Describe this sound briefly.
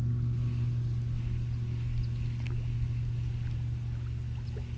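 A steady low motor hum.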